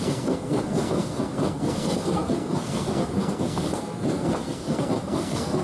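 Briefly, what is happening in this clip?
Steam train hauled by LMS Ivatt Class 2MT tank engine no. 41312 running along the line, heard from beside the locomotive: a steady, loud rumble and clatter of wheels on rail with a regular beat.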